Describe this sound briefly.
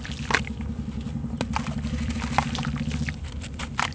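Soaked sand-cement lumps crumbled by hand over a basin of water: sharp crunching and crackling as they break, with wet grit pouring and splashing back into the water.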